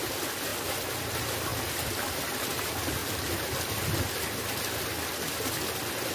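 Steady, even rushing of running water with no breaks.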